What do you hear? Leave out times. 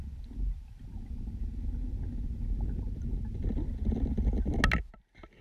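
Underwater sound picked up by a camera on a freediving line as a diver descends the rope.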